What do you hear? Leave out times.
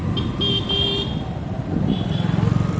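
Low, continuous rumble of a moving vehicle's engine and road noise.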